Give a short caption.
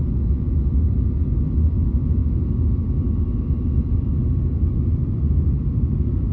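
Steady low rumble heard inside a jet airliner's cabin as it taxis, from the engines at low power and the plane rolling on the pavement, with a faint steady whine above it.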